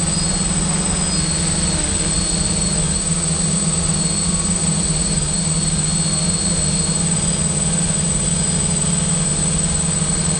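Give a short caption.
An engine running steadily at a constant pitch.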